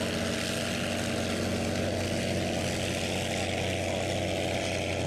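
Allison V-12 aircraft engine of a vintage hydroplane racing boat running at speed, its pitch holding steady.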